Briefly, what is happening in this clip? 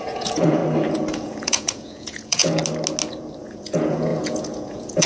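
Close-up chewing and biting of a person eating oxtail, with sharp clicks from a plastic fork.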